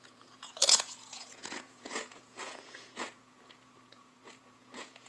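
A Tapatio hot-sauce-flavoured tortilla chip bitten with a sharp crunch about half a second in, then chewed with a run of crisp crunches that grow fainter and sparser toward the end.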